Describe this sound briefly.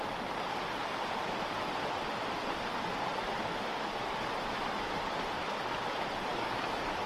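Small freestone mountain stream running, a steady, even rush of water with no change in level.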